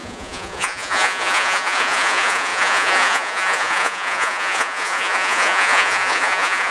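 An audience applauding, many hands clapping together. The applause starts about a second in and carries on without a break.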